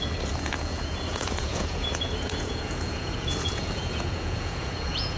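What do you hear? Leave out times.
Birds chirping in short, quickly repeated double notes over the low rumble of diesel locomotives moving slowly.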